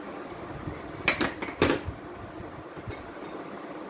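A steel spoon clinking against dishes while spices are added to a bhel puri mix: three sharp clinks close together about one and a half seconds in, the last the loudest, over a steady low background hum.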